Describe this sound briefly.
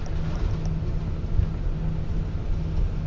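Cabin noise of an Airbus A340-300 taxiing, its CFM56 engines at idle: a steady low rumble with a constant hum.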